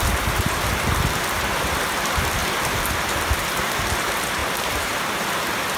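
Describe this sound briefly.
Heavy rain falling steadily on leaves and a flooded paved yard, an even hiss of drops.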